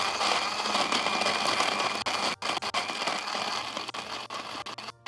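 Countertop electric blender running at speed, churning ice cubes into a milky chocolate date shake, with two momentary breaks in the motor noise, one about midway and one near the end.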